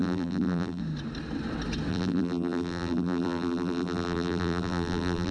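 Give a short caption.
Trophy truck engine revving hard, its pitch climbing and dropping again and again as the driver accelerates and lifts, with frequent short knocks and rattles.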